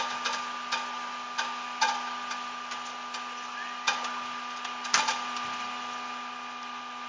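Irregular light clicks and knocks of metal on a flatbed tow truck's deck, about a dozen, the loudest about five seconds in, over a steady hum.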